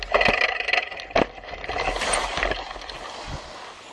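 Bicycle riding fast over dirt and dry leaves: a steady rush of tyre and wind noise, broken by sharp rattling knocks from the bike jolting over bumps, the loudest about half a second and one and a half seconds in.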